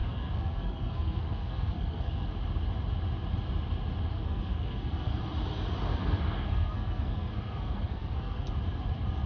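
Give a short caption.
City street traffic: a steady low rumble.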